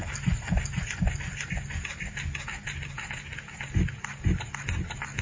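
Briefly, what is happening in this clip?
Rabbit chewing raw cauliflower: a rapid run of small crisp crunches with soft, quick knocks of the jaw, over a steady low hum.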